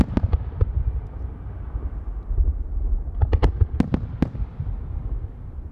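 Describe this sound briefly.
Starmine fireworks barrage.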